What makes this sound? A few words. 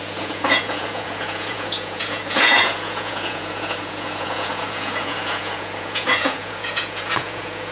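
microwave turntable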